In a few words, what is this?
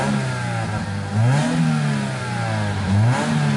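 car engine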